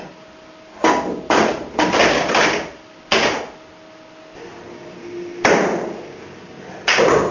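Pool balls clacking: the cue ball struck and balls knocking into each other and into the pockets, in a string of sharp hits bunched into several quick groups.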